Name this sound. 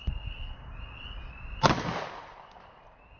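pistol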